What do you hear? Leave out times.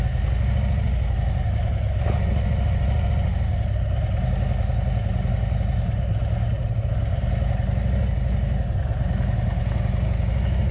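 Harley-Davidson motorcycle running at a steady cruise, its engine note even throughout.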